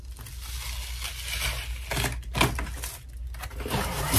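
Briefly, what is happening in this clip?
Hands rubbing and smoothing the back of a deckle-edged sheet of paper laid on an inked gel printing plate, a steady hiss broken by short pauses, to burnish the print onto the paper.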